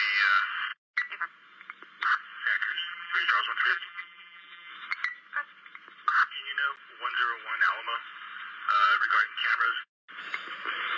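Police two-way radio channel: a narrow, tinny band of static hiss with brief, unintelligible voice transmissions, cutting out to silence twice for a moment.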